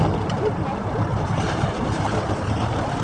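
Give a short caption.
Mitsubishi Pajero driving in tight turns on loose dirt.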